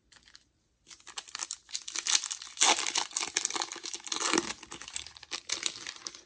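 Foil wrapper of a Topps Opening Day baseball card pack being torn open and crinkled by hand: a dense crackling starts about a second in and is loudest midway.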